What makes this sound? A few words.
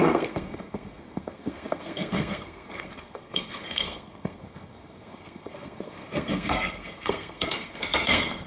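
plate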